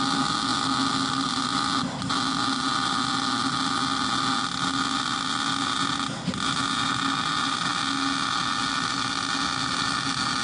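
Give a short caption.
Steady crackling hiss of an electric welding arc laying weld inside a worn excavator boom pin bore, building it up undersize so it can be line-bored back round and true.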